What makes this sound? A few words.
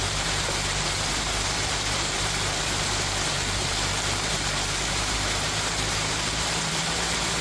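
rain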